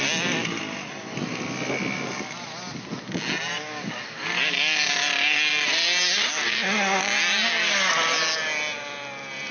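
KTM 50cc two-stroke dirt bike engine revving up and down as it is ridden, its pitch rising and falling with the throttle. It is loudest in the middle and falls off near the end as the bike pulls away.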